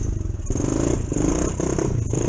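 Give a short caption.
ProTork TR100F mini dirt bike's small four-stroke single-cylinder engine running under way.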